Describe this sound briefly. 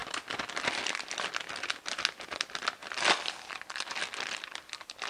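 Plastic one-gallon Ziploc bag crinkling and crackling as hands squeeze the air out of it and press along its zip seal.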